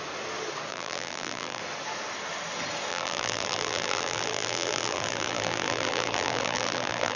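A model train running along the layout's track: a steady whirr and rumble of motor and wheels on rail, growing louder from about two and a half seconds in as the train nears, with a couple of sharp ticks near the end.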